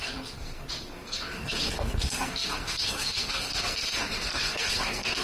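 Dogs scuffling about on a wooden floor: a scatter of quick, light clicks and scrapes, with a soft thump about two seconds in.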